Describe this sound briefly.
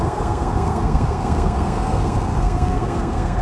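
Wind and road noise rushing in through an open car window at driving speed, a steady low rumble.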